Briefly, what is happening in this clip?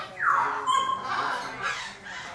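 Blue-winged macaw calling.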